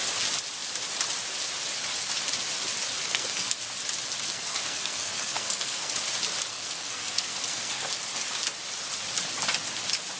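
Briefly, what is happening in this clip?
Hail and heavy rain pelting down: a steady dense hiss dotted with many sharp ticks of hailstones striking.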